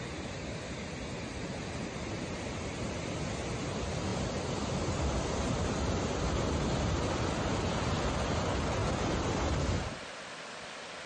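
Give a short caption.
Steady roar of rushing water from Sandstone Falls, a waterfall almost a quarter of a mile wide on the New River.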